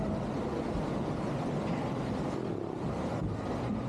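Steady rushing din of an indoor waterpark, water running through the slides and pool noise echoing in the hall, heard from inside the slide tower.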